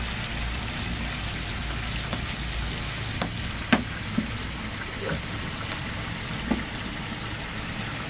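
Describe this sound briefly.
Food frying in hot oil in a pan: a steady sizzle with sharp clicks or pops now and then.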